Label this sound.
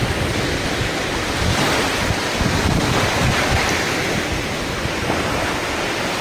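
ocean waves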